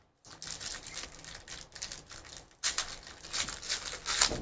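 Trading cards and pack wrappers being handled: a papery rustling and scraping, with louder swishes about three seconds in and again near the end.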